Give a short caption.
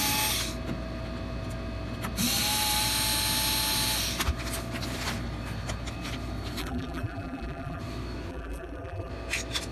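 Cordless drill-driver running in three short bursts, each a steady motor whine, as it backs screws out of the air fryer's sheet-metal housing.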